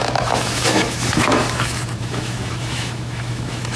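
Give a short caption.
Pages of a paperback book being turned by hand: two spells of paper rustling and flapping, the first ending in a sharp snap, over a faint steady hum.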